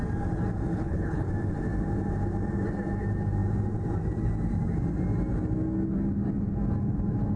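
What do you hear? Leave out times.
Cabin noise of a Boeing 757-200's Pratt & Whitney PW2037 turbofan at taxi power, heard through the fuselage.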